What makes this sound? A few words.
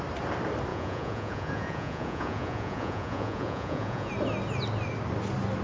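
bird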